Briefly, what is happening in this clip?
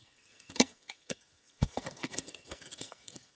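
Irregular scraping and short knocks of hand work on the pond steps, in two busy spells with a quieter gap of scattered clicks between them.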